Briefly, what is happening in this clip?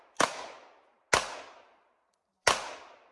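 Handgun gunfire from several shooters firing at once.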